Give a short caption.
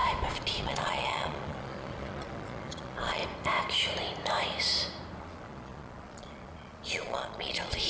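A woman whispering in short phrases with pauses between them.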